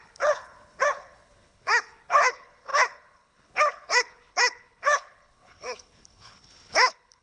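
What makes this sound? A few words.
dog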